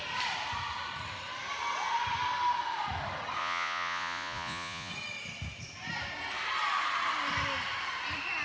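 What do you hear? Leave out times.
Indoor volleyball rally: the ball is struck and thuds on the hard gym floor, sneakers squeak in short arcs on the court, and players shout.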